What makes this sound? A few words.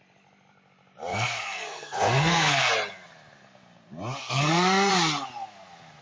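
chainsaw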